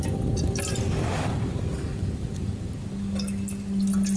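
Water poured from a metal flask into a metal camping cook pot, splashing and trickling as it fills, with scattered small clicks. A low steady tone comes in about three seconds in.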